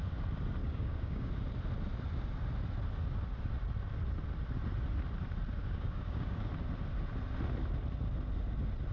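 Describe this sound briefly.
BMW F800GS parallel-twin engine, on its original stock exhaust, running steadily under way as the motorcycle is ridden.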